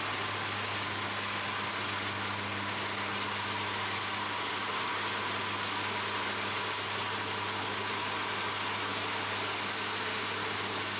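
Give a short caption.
Kubota DC-70 Plus combine harvester working, its diesel engine running steadily under the broad noise of the machine's cutting and threshing.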